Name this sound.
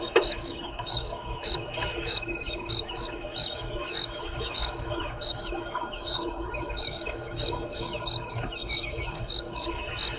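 insect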